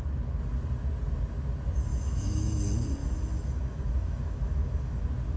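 A sleeping woman snoring: a steady low rumble, with one louder, pitched breath in the middle lasting about two seconds.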